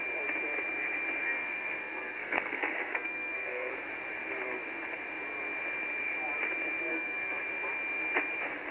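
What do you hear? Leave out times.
Amateur HF transceiver receiving 40-metre lower-sideband voice through its speaker: hissy band noise with weak, hard-to-follow speech.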